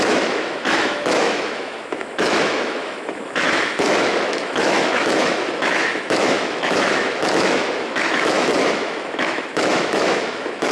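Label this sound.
fireworks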